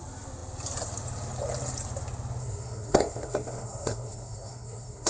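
Liquid pouring or filling in a kitchen, swelling in the middle, with a sharp knock a little past halfway, a few lighter ones after it and another sharp knock near the end.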